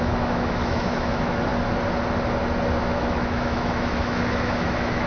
Austin, Crow Ln., Sprinkler and building air-conditioner
USA, Texas, Austin, Sprinkler, building air-conditioner, Binaural